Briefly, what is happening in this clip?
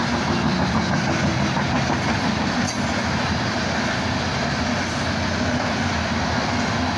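Loaded coal hopper cars of a freight train rolling past close by: a steady rumble and clatter of steel wheels on the rails, swelling and easing slightly as the cars go by.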